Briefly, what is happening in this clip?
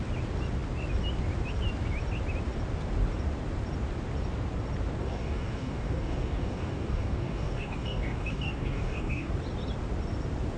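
Steady outdoor rural ambience with a low rushing background noise.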